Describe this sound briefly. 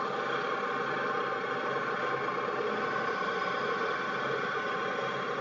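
Metal lathe running with a steady gear whine while the tool takes a cut on a metal part held in a collet chuck.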